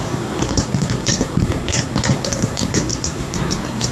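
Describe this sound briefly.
Fingertips working over a man's skin and hair during a head massage, close to a wrist-worn microphone.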